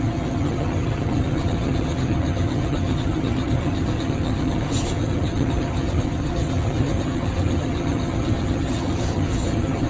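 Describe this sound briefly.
Steady low electrical hum, with a few brief rasping hisses.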